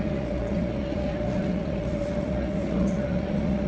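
Steady cabin noise inside a Boeing 737-800 airliner, with a constant engine hum holding one tone over a low rumble.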